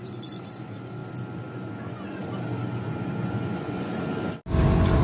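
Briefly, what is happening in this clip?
Scattered light metal clicks and taps.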